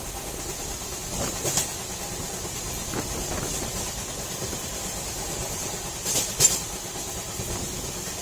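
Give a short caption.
Train running along the track, heard through an open carriage window.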